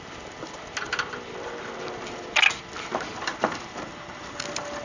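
Scattered small clicks and taps as copper refrigerant tubing is handled and a tubing cutter is clamped onto the line, the sharpest click about two and a half seconds in. A faint thin whine runs through the second half.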